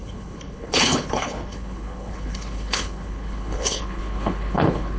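Small metal parts and hand tools clinking and clattering on a table as stripped copper pieces are handled: a louder clatter about a second in, a few lighter clinks, and a sharper knock near the end.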